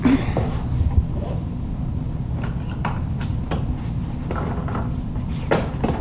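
Light clicks and knocks of an electric pressure canner's lid being turned out of its locked position and lifted off, with a sharper knock near the end, over a faint steady low hum.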